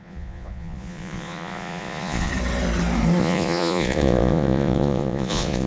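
Rally car approaching at speed, its engine growing louder and jumping up about two seconds in, then held at high revs with a steady note.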